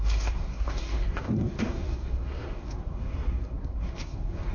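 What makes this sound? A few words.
spray can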